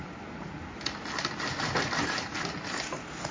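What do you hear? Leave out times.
Sewing machine stitching a seam.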